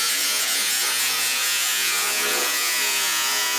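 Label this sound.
power tool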